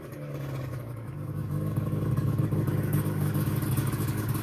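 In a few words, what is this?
snowmobile engine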